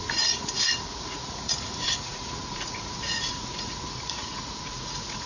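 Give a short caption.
A metal utensil clinking and scraping in a metal pan during eating.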